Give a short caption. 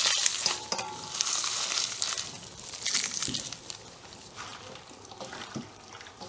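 Rubber-gloved hands mixing oiled beef liver pieces and sliced red onion in a stainless steel bowl.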